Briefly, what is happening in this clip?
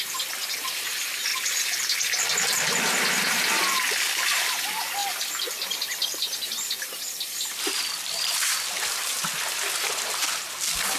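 African elephants at a waterhole: water trickling and splashing as they draw it up and spray it with their trunks.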